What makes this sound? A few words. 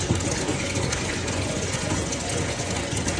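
water tap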